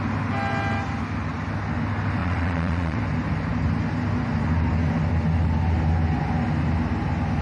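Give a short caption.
Steady rumble of vehicle engines and traffic.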